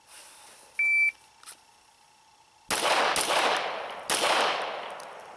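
Shot timer gives one short start beep, then a Glock 34 9mm pistol fires three shots: a quick pair about half a second apart and a third about a second later, the two-to-the-body, one-to-the-head drill. The shots echo and fade out slowly.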